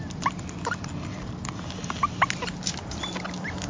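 A king parrot and a crimson rosella feeding from a metal bowl of seed: quick irregular pecking and seed-cracking clicks, mixed with many short, squeaky rising chirps.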